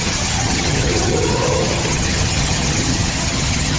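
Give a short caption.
Steady, even background hiss and hum.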